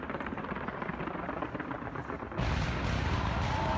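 Fireworks show: dense, rapid crackling of sparks cascading from a skyscraper. About two and a half seconds in, it breaks into a sudden loud, deep rumble of booms that carries on, and a thin whistling tone sounds near the end.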